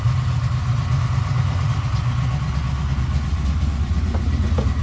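A 383 stroker LT1 V8 idling on an engine test stand. The owners suspect a random misfire behind the occasional exhaust pop.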